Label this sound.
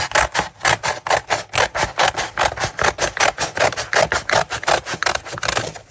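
paper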